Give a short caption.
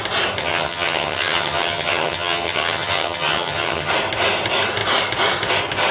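Jeweller's blowtorch flame hissing with a fast, regular pulse as it heats silver chain for repair.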